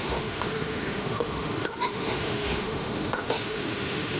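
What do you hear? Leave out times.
Kain magur fish head frying in oil and spice paste in a wok, sizzling steadily as a spatula stirs and turns it, with scattered sharp clicks of the spatula against the pan. This is the kosha stage, the head being fried down in its masala.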